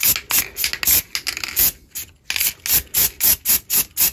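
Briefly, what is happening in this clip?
Aerosol can of black spray primer being shaken hard.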